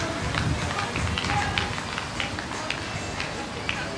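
Distant, indistinct voices of cricketers calling on the field over a steady outdoor background rumble.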